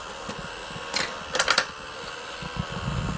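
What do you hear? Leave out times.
Motorised marble run in operation: the lift motor keeps up a steady whirring hum.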